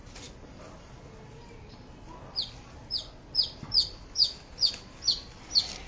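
A bird chirping: a steady run of about nine short, high chirps, each falling in pitch, coming two to three a second from about two and a half seconds in.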